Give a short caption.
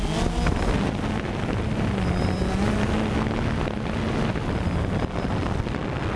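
Multirotor drone's electric motors and propellers running, heard from its onboard camera, the pitch of the hum wavering up and down as it manoeuvres, with wind rushing over the microphone.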